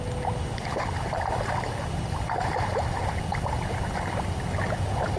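Water splashing and sloshing as a carp is released by hand in the shallows: a run of small, irregular splashes and drips, loudest about halfway through, over a low steady rumble.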